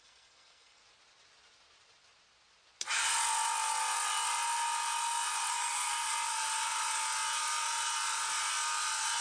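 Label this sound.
friction test rig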